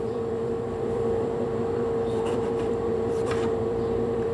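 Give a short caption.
A steady, pitched electric hum from a kitchen appliance.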